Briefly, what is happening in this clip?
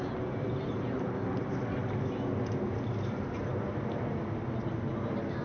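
City street ambience.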